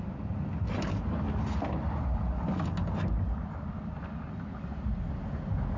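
A few sharp clicks and knocks, about a second in, near two seconds and around three seconds, over a steady low rumble, from handling inside a car door's window mechanism.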